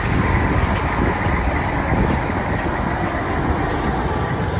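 Diesel semi tractor-trailer driving slowly past, its engine running steadily under the rumble of tires and trailer.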